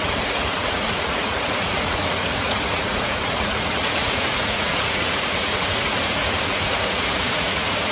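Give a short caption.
Small stream waterfall cascading over rocks into a pool.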